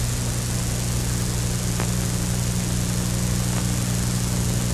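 Steady low electrical hum under an even hiss, the background noise of an old film and tape transfer, with a couple of faint clicks.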